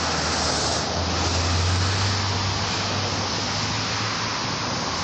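Road traffic noise from the bridge: a steady rush of passing vehicles, with a low rumble that swells about two seconds in as a vehicle goes by and then eases off.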